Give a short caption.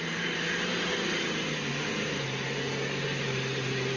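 Nissan Patrol 4x4's engine working hard under load as it crawls up loose rock, the revs rising and falling over and over with the throttle.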